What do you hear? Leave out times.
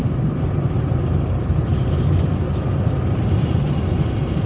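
A car driving at highway speed, heard from the moving vehicle: steady low engine and tyre rumble on asphalt.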